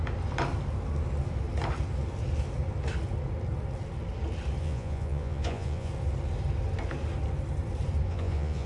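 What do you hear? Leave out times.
Sliced pork belly and kimchi frying in a nonstick pan while a spatula stirs and scrapes the food, with a steady low rumble underneath.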